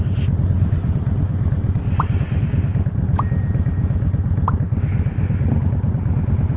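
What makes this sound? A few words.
motorcycle engine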